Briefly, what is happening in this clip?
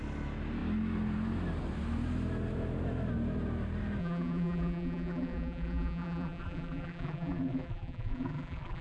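ATV engine running under way, its note rising and falling several times as the throttle opens and closes.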